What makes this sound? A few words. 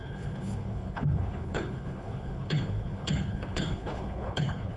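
metal lathe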